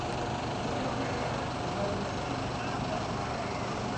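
Steady street noise with a motor vehicle engine running, over a faint murmur of voices.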